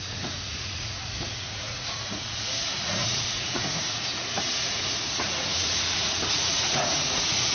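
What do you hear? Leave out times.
Steam locomotive hissing steadily, from GWR 4-4-0 No. 3440 City of Truro.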